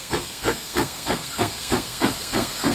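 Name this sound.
steam locomotive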